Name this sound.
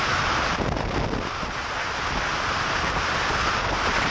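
wind noise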